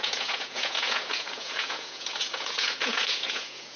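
Crinkling and rustling of craft-kit packaging being handled, a run of irregular crackles with the loudest about three seconds in.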